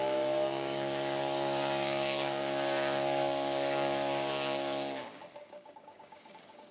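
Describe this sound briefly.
Engine of a large-scale RC Pitts Special biplane model running steadily at idle on the ground.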